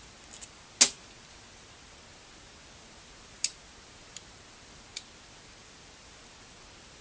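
A few sharp clicks of small plastic and metal model-locomotive motor parts being handled and prised apart: a loud click about half a second in, another a little before the middle, and two faint ticks after it.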